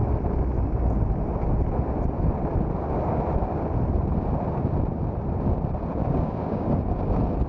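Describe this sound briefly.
A turbocharged Mazda MX-5's four-cylinder engine running at speed up a hillclimb course, heard from a camera mounted on the outside of the car. Heavy wind buffeting on the microphone largely covers the engine, making a steady, low rumbling noise.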